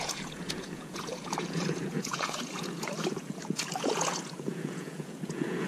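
A hooked fish thrashing and splashing at the water's surface as it is reeled in, a string of short irregular splashes over a steady wash of wind and water.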